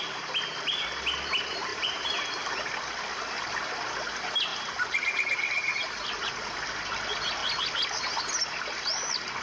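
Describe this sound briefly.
Steady rush of a rocky stream's water with birds singing over it.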